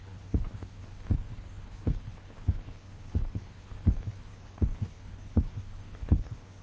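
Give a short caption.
A dog's heartbeat.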